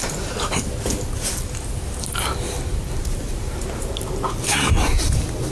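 Mastiff playing with a ring tug toy, with scattered short clicks and knocks of mouthing and grabbing at it. About four and a half seconds in comes a louder scuffle with low thumps as it lunges for the toy.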